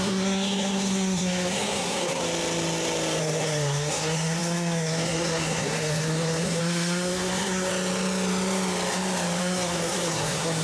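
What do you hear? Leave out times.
Hot farm stock pulling tractor's diesel engine running flat out under full load as it drags the weight-transfer sled.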